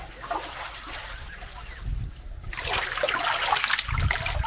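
Bare feet splashing and kicking in shallow sea water, starting a little under three seconds in, with a few low thuds.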